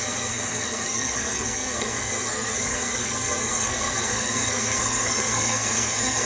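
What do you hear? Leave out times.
KitchenAid Artisan stand mixer running, its motor humming steadily with a high whine as the dough hook kneads stiff bread dough; the sound grows gradually a little louder.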